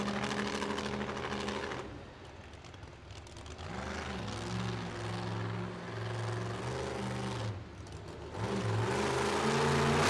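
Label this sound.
monster truck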